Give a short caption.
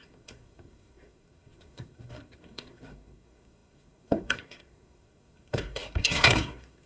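Handling noises of a steel ATX power supply case and hand tools: irregular clinks, clicks and knocks as the case is turned over and pliers and a screwdriver work against the case and its fan cover.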